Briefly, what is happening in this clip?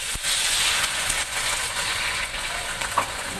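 Fried tofu and cauliflower florets hit the hot oil in a wok.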